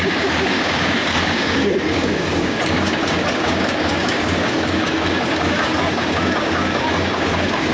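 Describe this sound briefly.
Vintage tractor engines idling: a slow, regular knocking beat over a steady engine drone.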